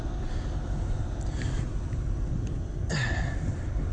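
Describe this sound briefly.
Wind buffeting the microphone of an action camera, a steady, uneven low rumble.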